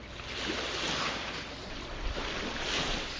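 Small sea waves washing onto a sandy shore in two swells about two seconds apart, with wind on the microphone. A short knock comes right at the end.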